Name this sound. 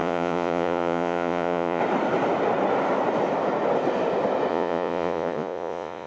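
steam train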